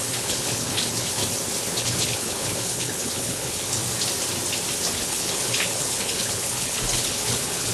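Shower running: a steady hiss of water spray with small spattering droplets.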